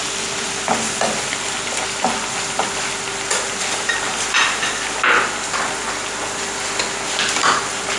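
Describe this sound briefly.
Diced turkey, onion and garlic sizzling softly in a nonstick frying pan, with a wooden spoon scraping and knocking against the pan at irregular moments as the meat is stirred.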